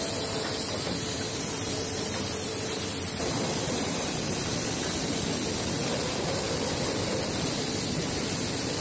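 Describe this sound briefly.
Steady hissing noise of a plywood mill's veneer core composer line in operation, even throughout, with a faint low hum under it.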